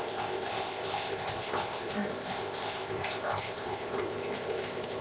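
Maxima MSM8 spiral mixer running steadily, its motor humming low as the spiral hook kneads a wet pizza dough.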